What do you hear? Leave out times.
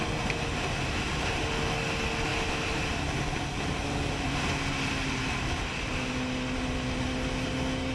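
Kawasaki Ninja ZX-10R inline-four engine running at a steady cruise while riding.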